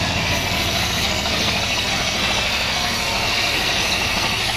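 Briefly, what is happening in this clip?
Vertical bandsaw mill sawing lengthwise through a log: a steady machine hum under an even, constant hiss of the blade cutting wood.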